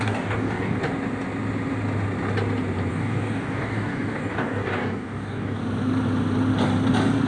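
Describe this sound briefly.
Diesel engines of logging trucks and a log-loading excavator running steadily, with a few sharp knocks of rubber-wood logs being handled.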